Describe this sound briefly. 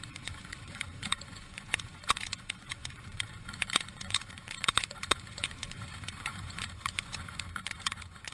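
Honda motorcycle riding in the rain: a low engine and road rumble with many raindrops ticking against the camera.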